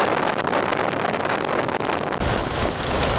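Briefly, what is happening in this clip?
Wind buffeting the microphone through an open car window, with the rumble of a vehicle driving on a dirt road.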